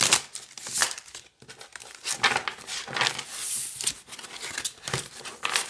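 A tarot deck being shuffled by hand on a wooden tabletop: an uneven run of quick papery card flicks, slides and taps as the two halves are riffled and pushed together, with a short pause about one and a half seconds in.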